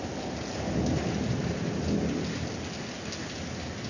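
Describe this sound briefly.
Steady rain with three long rolls of thunder rumbling through it.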